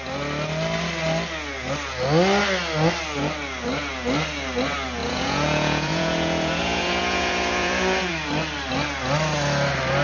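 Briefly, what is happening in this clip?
Two-stroke chainsaw at high revs, cutting into a wood carving. The engine pitch keeps dropping and climbing back as the throttle is eased and reapplied between cuts.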